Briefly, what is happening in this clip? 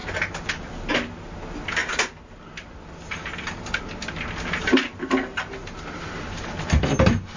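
Irregular clinks, rattles and knocks as a strapped-together grid of small computer tiles is handled and hooked onto a metal rod.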